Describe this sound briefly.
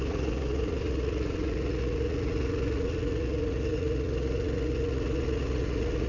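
Honda GX160 single-cylinder four-stroke engine driving a generator, running steadily under a 1,000-watt electrical load on GEET-reactor fuel.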